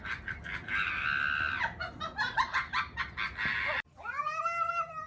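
A rapid run of short, clucking sounds, then about four seconds in a cat yowling in a long meow that rises and falls in pitch.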